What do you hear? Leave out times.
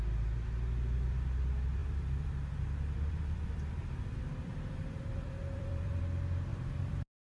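Loud low rumble of a vehicle in motion, with a faint tone rising in pitch as it gathers speed.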